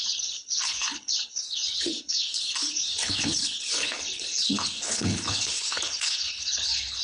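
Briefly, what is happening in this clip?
Hands handling a hot glue gun and a sheet of glitter foam against a tin: light rustling and small scattered clicks.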